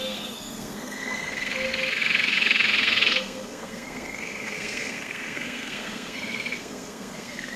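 Calling wildlife: high buzzing trills that swell and rise in pitch. The first and loudest cuts off sharply about three seconds in, a fainter one follows, and another starts near the end, over faint short low croaks.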